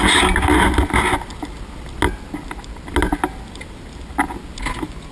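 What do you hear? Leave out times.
Small inflatable boat (Zodiac) drifting at sea.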